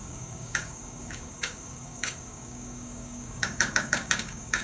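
Short, sharp clicks and snaps of wire ends being touched to battery leads to power a motorcycle fuel pump directly: a few scattered ones, then a quick run of them in the second half. The contacts spark while the pump itself stays silent, which the owner takes as a sign that it could be shorting out or that the fuel pump is bad.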